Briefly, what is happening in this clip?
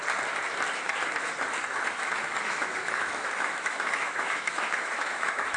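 Audience applauding, a dense steady clapping that holds at an even level throughout.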